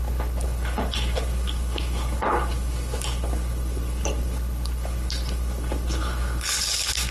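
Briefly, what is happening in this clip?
Close-miked eating: chewing and small mouth clicks while eating rice by hand, with a few louder crunches.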